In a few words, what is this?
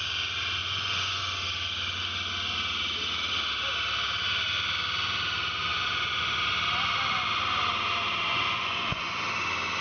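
car engine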